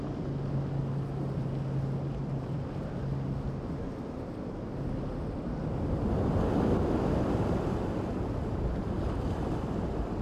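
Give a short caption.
Waves washing and breaking in a rough inlet, with wind buffeting the microphone and the steady hum of a boat's motors.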